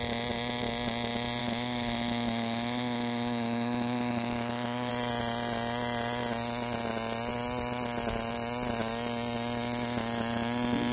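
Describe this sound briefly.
A 0.15 cc Allbon Bambi model diesel engine, a tiny two-stroke, running steadily at high speed and turning a small nylon propeller.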